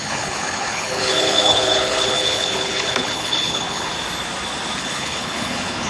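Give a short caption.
Train wheels squealing on the rails.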